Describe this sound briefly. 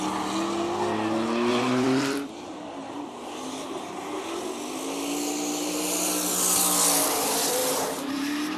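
Twin-turbo 5.3-litre V8 of a Corvette C6 drift car revving.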